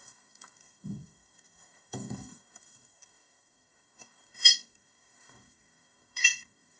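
Amplifier circuit board being handled on a rubber bench mat: two dull knocks, then two short metallic clinks with a ringing tone, the first the loudest.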